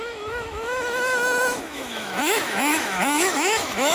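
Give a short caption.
Kyosho MP9 TKI4 nitro buggy engine revving hard in repeated throttle bursts. Its pitch climbs steeply with each blip and holds high.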